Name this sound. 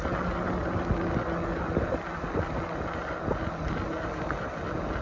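motor hum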